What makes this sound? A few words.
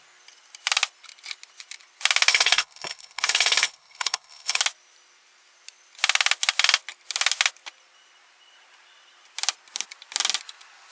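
power drill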